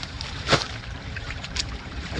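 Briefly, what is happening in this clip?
Shallow creek water running, with repeated splashing and wet rustling as soaked leaf litter and sticks are pulled out of the water by hand and rubber boots slosh in the stream. A few sharp knocks stand out above it.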